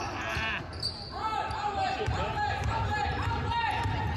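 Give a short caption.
Basketball game sounds in a large gymnasium: a basketball bouncing on the hardwood court and sneakers squeaking in short, curling chirps, over indistinct voices of players and spectators.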